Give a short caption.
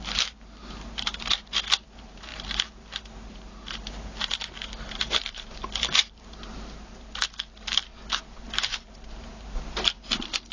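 QiYi Valk3 3x3 speed cube being turned quickly by hand: its plastic layers click in fast runs with short pauses between. A quite soft turning sound.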